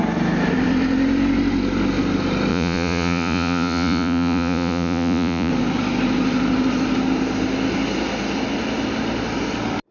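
City transit bus passing close by with a steady engine drone, over the noise of street traffic on a wet road.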